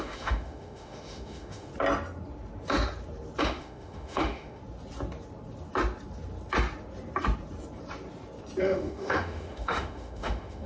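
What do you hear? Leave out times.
Kitchen knife cutting boiled chicken breast into bite-size chunks on a wooden cutting board.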